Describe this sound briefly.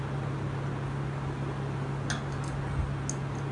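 Steady low hum and hiss of a fan-like machine running.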